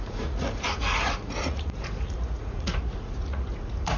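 Raw chicken breast being handled and cut with a knife on a wooden cutting board: soft rubbing and scraping sounds, with one sharp knock about four seconds in.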